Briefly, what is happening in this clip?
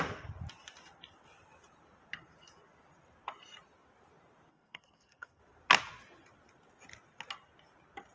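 Metal clicks and knocks from hand tools and bolts on the Honda six-speed transmission's case.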